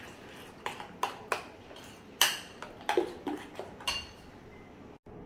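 A spoon clinking and scraping against a glass bowl while stirring a thick yogurt-and-cream marinade: irregular clinks, some with a short glassy ring, the loudest about two seconds in.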